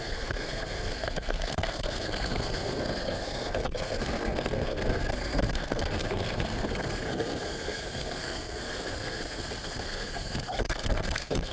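Wind rushing hard over a small action camera's microphone while riding a towed tube at speed, a loud steady roar, with a few short knocks from the camera being handled.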